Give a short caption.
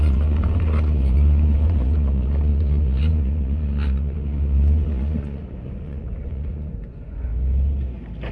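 Land Rover LR4 driving off-road.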